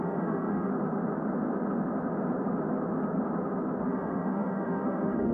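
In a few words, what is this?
noise drone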